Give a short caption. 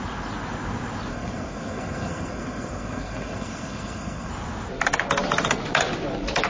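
Outdoor field ambience with a low, wind-like rumble on the microphone.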